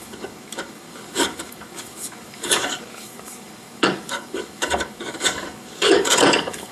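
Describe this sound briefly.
Hand-tool work on an old brace drill held in a bench vise: scattered knocks and scrapes of metal against the parts.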